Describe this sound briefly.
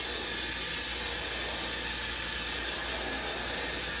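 Thermwood five-axis CNC router cell running, with its head moving between cuts: a steady, loud rushing hiss of air from the dust extraction and vacuum system.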